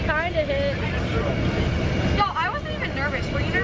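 Steady low rumble of a coach bus on the road, heard inside the passenger cabin, with a girl talking over it.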